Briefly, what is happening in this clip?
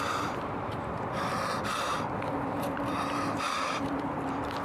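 A young woman gasping and panting heavily close to the microphone: a series of sharp, noisy breaths.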